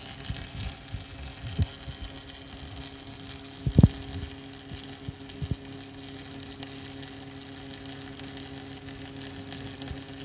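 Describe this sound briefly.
External automatic pipe welding machine laying a cap pass on a pipe joint: a steady welding-arc hiss and crackle over an electric hum.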